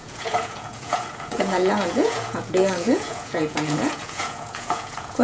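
A wooden spatula stirring puffed lotus seeds (phool makhana) in a pan of hot ghee, scraping across the pan as it turns them, over a light sizzle of frying.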